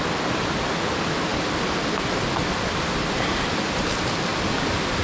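Steady rushing of a nearby river, an even wash of water noise, with a faint click about one and a half seconds in.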